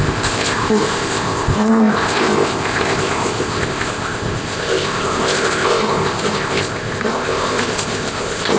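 A colony of European honey bees buzzing at the entrance of their wild hive in a tree hollow: a steady, many-winged hum that swells briefly about one and a half seconds in.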